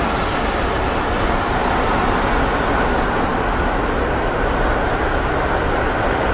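Steady running noise of a Santiago Metro train heard from inside the carriage as it travels between stations.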